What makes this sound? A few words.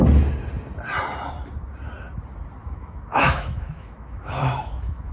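breathing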